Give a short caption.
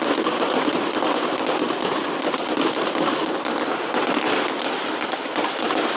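Fireworks display going off in a dense, unbroken barrage of pops and bangs, with no pause.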